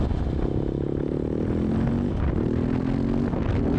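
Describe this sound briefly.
Heavy wind noise buffeting the microphone over a KTM 690 SMC supermoto's single-cylinder engine.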